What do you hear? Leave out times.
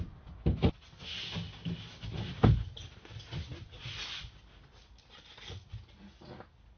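A large plywood wall panel being handled and fitted against a wall: its edges scrape and rub on the floor and wall, with scattered knocks and thuds.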